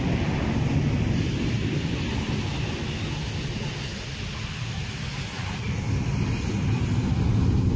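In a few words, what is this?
jet engine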